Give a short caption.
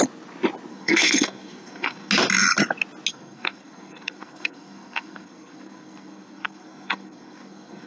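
A person chewing a mouthful of fried zucchini.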